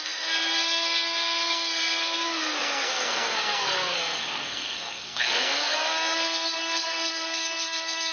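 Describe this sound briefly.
Straight die grinder with a small cutoff wheel running at a high steady whine, with gritty grinding as the wheel cuts into the part.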